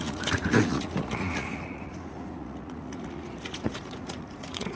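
Raccoons feeding at close range on a wooden deck: scattered small clicks and scratches of claws on the boards and of grapes being handled and chewed.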